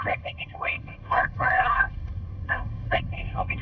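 The other party's voice on a phone call, heard through a smartphone's speaker: thin, narrow-sounding speech over the low hum of a car cabin.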